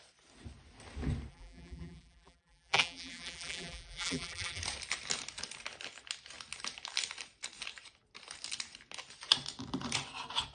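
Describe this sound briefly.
Small plastic zip-lock bag of screws crinkling as it is handled and opened, in irregular rustles with a few sharp clicks.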